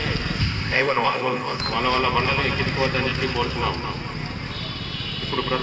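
A man speaking into a microphone, with a steady low engine rumble of road traffic underneath.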